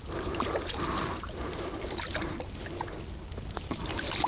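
Water splashing and trickling as a lively trout is landed by hand at the water's edge, with small clicks and rustles and a brief squeak near the end.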